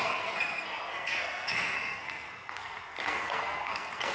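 Soccer balls thudding and bouncing as they are kicked, several knocks a few seconds apart, with short high squeaks and faint children's voices in a reverberant space.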